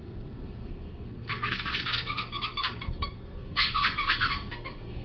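Great Pyrenees puppy yipping in two bursts of rapid, high-pitched little barks.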